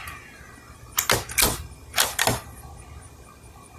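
The echo of a .22 rifle shot dies away. Then comes a quick series of about six sharp mechanical clicks in two clusters, from the rifle's action being worked between shots.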